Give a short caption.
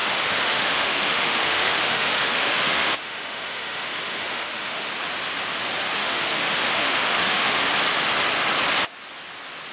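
Steady, dense hiss of heavy rain and hail falling during a hailstorm.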